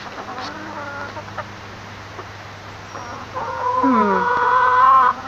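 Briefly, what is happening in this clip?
A flock of hens clucking quietly as they are herded toward the coop.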